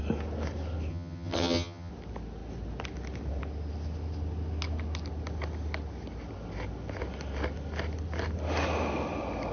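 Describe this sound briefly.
Hands working the plastic parts and screws of a snowboard binding strap.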